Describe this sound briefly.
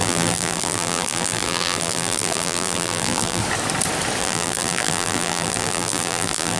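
Fatwood fire burning with irregular sharp crackles and pops.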